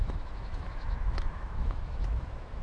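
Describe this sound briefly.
Footsteps of a person walking through a city, with an uneven low rumble and many scattered sharp clicks over a faint background murmur.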